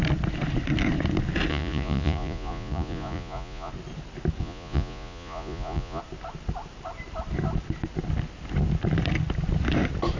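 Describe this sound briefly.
Wild turkeys calling.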